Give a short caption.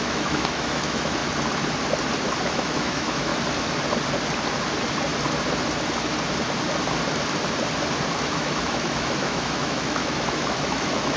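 Steady hiss of running water in a home aquarium, with a faint low hum underneath.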